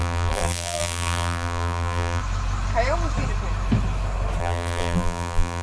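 School bus engine running with a steady low rumble, heard from inside the cabin. A single sharp clack comes under half a second in, and faint voices are heard later.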